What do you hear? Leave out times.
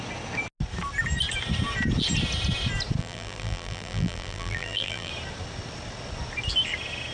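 Wild birds calling: several short chirps and trills in separate bouts, over a faint steady outdoor background.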